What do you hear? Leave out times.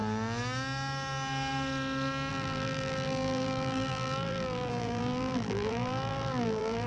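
Arctic Cat Alpha One mountain snowmobile's two-stroke engine revving hard through deep powder, its pitch rising and falling over and over.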